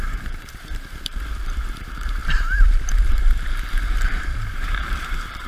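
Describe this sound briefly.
Wind buffeting a GoPro's microphone as its wearer rides down a snowy slope.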